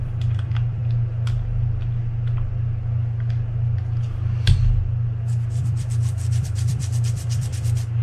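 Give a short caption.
A screwdriver turning small screws out of a Penn Spinfisher 5500SSV reel's housing.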